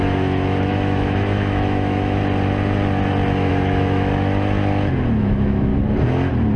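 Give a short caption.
Factory Stock dirt-track race car's engine, loud from inside the cockpit.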